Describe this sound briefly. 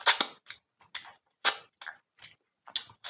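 Close-miked eating of rice and fish curry by hand: a rapid, irregular string of wet chewing and lip-smacking clicks.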